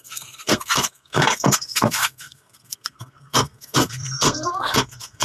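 Irregular sharp knocks and clinks from butchering a hanging carcass with a cleaver and knife, about a dozen over a few seconds. A voice talks briefly near the end.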